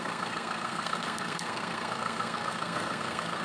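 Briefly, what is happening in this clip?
Off-road 4x4's engine idling steadily as the vehicle creeps down a steep mud slope.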